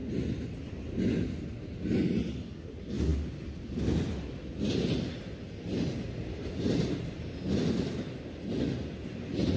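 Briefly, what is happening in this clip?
Intermodal freight train cars rolling past close by.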